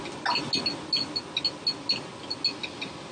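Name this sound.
clicks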